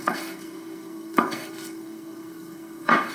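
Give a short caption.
Cleaver slicing Chinese sausage on a wooden cutting board.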